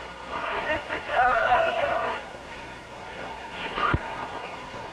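A man's voice shouting with long drawn-out notes over faint arena crowd noise on an old optical soundtrack, with a single low thump a little past halfway.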